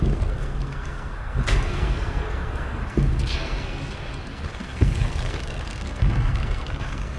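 A series of deep booming thuds, about one every second and a half, with a couple of brief whooshes between them, under a massed-army battle scene.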